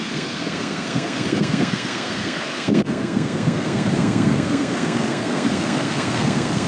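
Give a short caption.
Ocean surf breaking and washing over the shoreline rocks.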